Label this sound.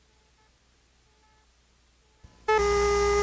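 countdown beeps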